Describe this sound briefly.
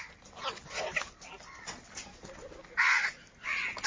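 A flock of house crows cawing.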